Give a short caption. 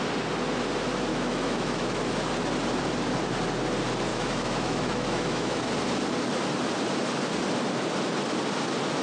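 A waterfall rushing, a steady roar of white water that slowly grows louder as it is approached.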